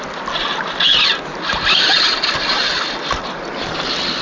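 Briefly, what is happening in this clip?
Steady rush of river water, with several short high-pitched whirring runs from a fly reel as a hooked rainbow trout is played and line goes on and off the spool.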